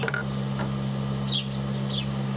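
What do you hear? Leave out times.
Hand-forged 21 cm kitchen knife chopping carrot on a wooden cutting board.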